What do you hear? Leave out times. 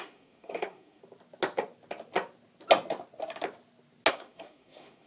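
Irregular plastic clicks and knocks as the SodaStream Penguin's rear cover is handled and fitted back over the CO2 cylinder.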